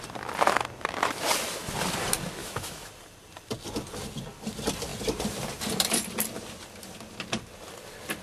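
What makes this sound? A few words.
truck engine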